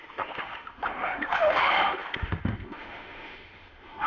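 Water splashing as a hooked smallmouth bass is lifted by hand out of the river into a kayak, loudest from about one to two and a half seconds in, followed by a couple of dull thumps.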